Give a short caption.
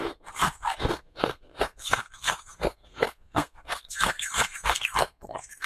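Ice being bitten and chewed close to the microphone: dense, rapid crunching.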